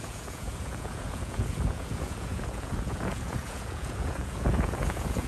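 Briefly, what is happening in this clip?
Wind buffeting the microphone on a small fishing boat at sea, coming in uneven gusts over a steady low rush of boat and water noise.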